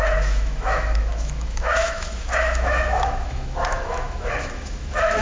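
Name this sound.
dog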